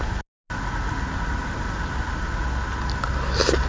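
Mostly steady faint hiss and hum of the recording, with a short dropout about half a second in; near the end a few faint clicks as a spoonful of semolina porridge is brought to the mouth.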